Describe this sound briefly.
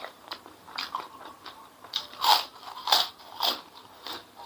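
Crisp white crackers (kerupuk) being bitten and chewed between mouthfuls of saucy noodles.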